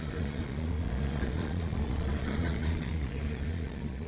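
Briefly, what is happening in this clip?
A fast-moving freight train of covered grain hopper cars rolling past close by: a steady rumble of steel wheels on the rails.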